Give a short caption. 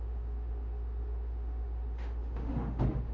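Short metal clicks and clunks of a round brass bar being set into a steel bench vise and clamped.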